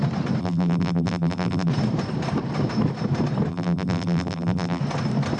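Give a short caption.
Wooden roller coaster train being hauled up the lift hill by its chain: a steady, rapid clacking of the lift chain and the anti-rollback ratchet.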